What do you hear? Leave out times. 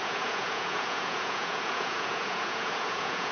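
Deschutes River rushing over a shallow, rocky riffle: a steady, even hiss of moving water.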